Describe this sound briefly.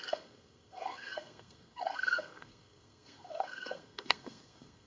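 Male turkey (tom) calling at its own reflection in a mirror.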